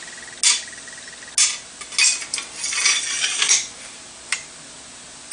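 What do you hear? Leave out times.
A bayonet and its metal scabbard handled together: sharp metal clicks and clanks.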